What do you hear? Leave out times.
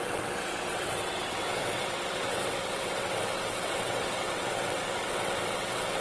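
Horizontal milling machine cutting metal with an arbor-mounted cutter: a steady machine noise with several held tones.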